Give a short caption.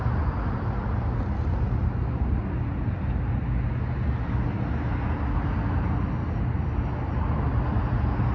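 Straight-piped 2008 Acura TL V6 exhaust, with the resonator and mufflers removed but the catalytic converter kept, rumbling as the car approaches and growing louder.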